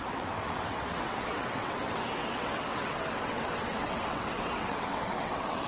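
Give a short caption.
City street traffic: a steady wash of road noise that swells and eases as vehicles pass.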